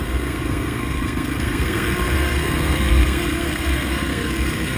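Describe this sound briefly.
Yamaha TW200's single-cylinder four-stroke engine running steadily while riding along a sandy dirt trail, with the occasional light clatter from the bike over the bumps.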